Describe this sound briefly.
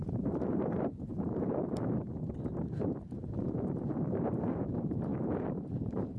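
Hurried footsteps through long grass as people run across a field, with a steady rumble of the carried camera and wind on its microphone under the footfalls.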